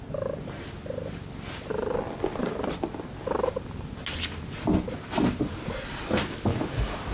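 Devon Rex cat purring as a steady low rumble. About halfway through come several knocks and thumps, the loudest about four and a half seconds in, as the cat is lifted.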